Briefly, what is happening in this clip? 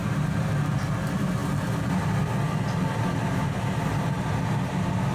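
A steady low mechanical drone at an even level.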